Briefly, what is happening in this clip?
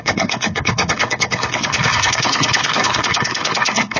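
Rapid, even scraping of fatwood (resin-rich pine knot) with the edge of a broken beer-bottle shard, shaving it into fine dust for tinder. The strokes run in quick bursts.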